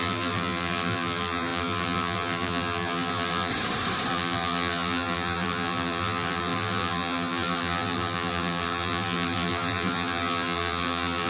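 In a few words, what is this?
noise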